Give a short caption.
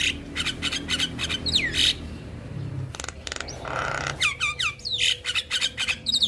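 Young Javan myna singing: a long, varied run of harsh squawks, fast clicking chatter and rapid repeated whistled notes, broken by short pauses.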